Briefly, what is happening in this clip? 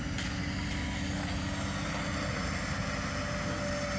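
Heavy diesel machinery running: the steady low drone of demolition excavator engines.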